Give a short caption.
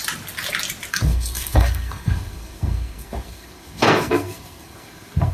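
Kolonya (cologne) splashing from a bottle into cupped hands and being rubbed between wet palms.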